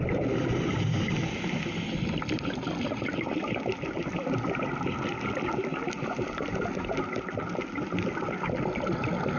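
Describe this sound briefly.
Underwater sound picked up through a dive camera's housing: gurgling scuba exhaust bubbles over a constant crackle of tiny clicks.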